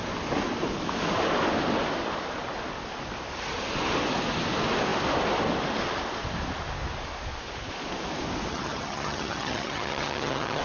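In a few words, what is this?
ocean waves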